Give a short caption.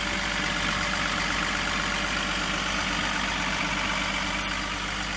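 Hyundai Robex 235 LCR-9 excavator's diesel engine idling steadily.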